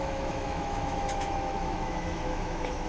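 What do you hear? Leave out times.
Hankyu 9000 series electric train heard from inside the car while running: a low rumble of wheels on rail with the motor whine gliding slowly down in pitch as the train slows. Scattered sharp clicks come from the wheels and track.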